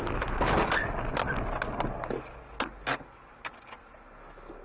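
A car collision heard from inside the dashcam car: a horn cuts off as a loud crash hits, followed by several sharp knocks and clatter over the next two seconds. After that only road noise is left.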